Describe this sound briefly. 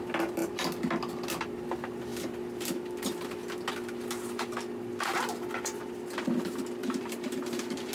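Monitor cables being unplugged and plastic handled.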